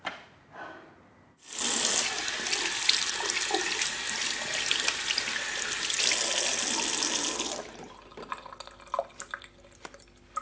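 Bathroom sink tap running, water splashing into the basin over hands being washed; it starts abruptly about one and a half seconds in and cuts off about six seconds later. A few faint clicks follow near the end.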